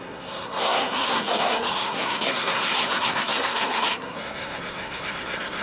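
Metal lighter part rubbed back and forth on a sheet of sandpaper: rapid scratchy sanding strokes that start about half a second in and drop off sharply about four seconds in, leaving a fainter scratching.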